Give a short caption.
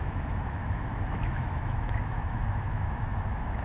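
A hooked fish splashing and thrashing at the surface of a pond as it is played to the bank.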